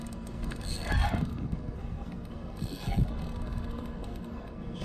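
Hooked fish being fought on a spinning reel from a kayak: low rumble and reel noise, broken by two short noisy bursts about one second and three seconds in.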